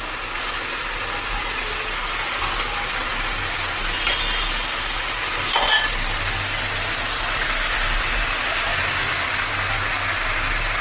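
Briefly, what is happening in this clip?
Bata fish curry simmering and sizzling in an aluminium karahi, a steady hiss as the fish cook in the thick gravy.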